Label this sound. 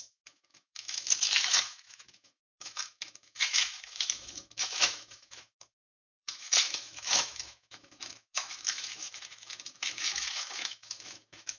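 onion skin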